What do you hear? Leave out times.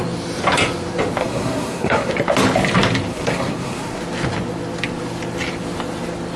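Kitchen handling sounds: irregular knocks, clacks and scrapes as a knife and a plastic bowl are moved about and sliced leeks are scraped off a plastic cutting board into the bowl, over a steady low hum.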